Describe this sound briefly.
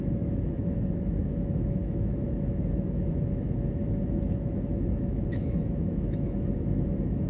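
Steady cabin noise of an Airbus A320neo climbing after takeoff, heard from inside the cabin: a low roar from its Pratt & Whitney PW1100G geared turbofans and the airflow.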